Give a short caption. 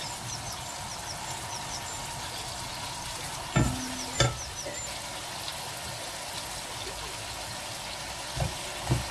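Sliced onions frying in hot oil in an aluminium pot, a steady sizzle.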